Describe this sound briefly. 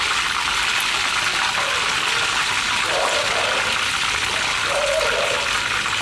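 Chicken frying in hot oil.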